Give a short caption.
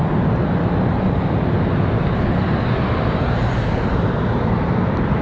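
Busy street traffic: car engines running and vehicles passing in a steady wash of road noise.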